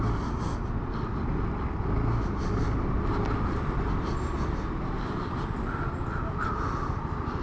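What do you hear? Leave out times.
Motorcycle engine running with steady road and wind noise.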